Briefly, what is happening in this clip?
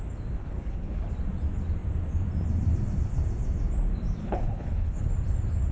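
Outdoor woodland background noise: a steady low rumble.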